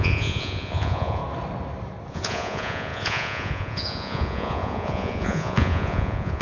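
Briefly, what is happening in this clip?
A basketball bouncing on a hardwood gym floor with repeated sharp impacts, mixed with players' footsteps and shouts during play.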